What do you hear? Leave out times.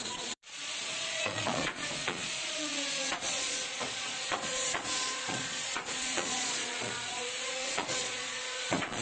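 Handheld electric power tool, a grinder-type sander, running on wood. Its whine sags in pitch and recovers several times as it is pressed in and eased off.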